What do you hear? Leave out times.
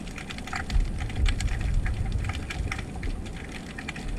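Underwater crackle of snapping shrimp: a dense, irregular patter of sharp clicks, over a low rumble of water moving against the submerged camera that fades out and returns a few times.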